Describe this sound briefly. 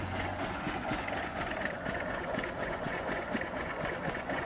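Engine-driven sugarcane crusher running steadily with a dense clatter.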